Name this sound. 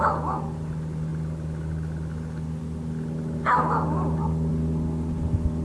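dog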